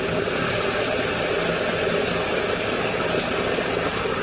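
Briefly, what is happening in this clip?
Kitchen single-lever mixer tap running in a steady stream.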